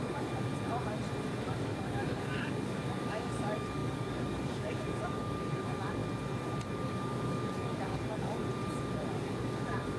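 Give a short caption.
Steady cabin noise of an Embraer 190 airliner on final approach, heard from inside the cabin: airflow and the CF34 turbofan engines running, with several steady high whining tones over the noise.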